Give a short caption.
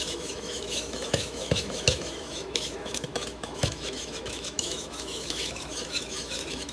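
Wire whisk beating batter in a large mixing bowl.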